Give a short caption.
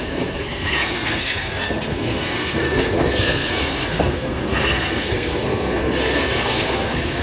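Freight train's boxcars and covered hoppers rolling past close by: a steady rumble and rattle of steel wheels on the rails, with irregular clanks.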